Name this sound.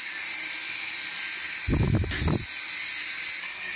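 toy helicopter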